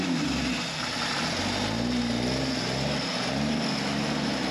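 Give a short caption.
Engine of a lifted Jeep Cherokee XJ on mud tyres, revved up and down as it works through deep mud.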